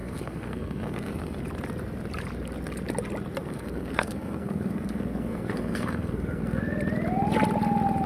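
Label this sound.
engine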